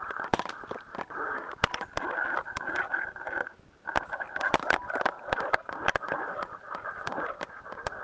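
A small camera scraping and knocking against rock as it is lowered down a narrow hole: a scratchy rustle with many irregular clicks. It goes briefly quiet about three and a half seconds in.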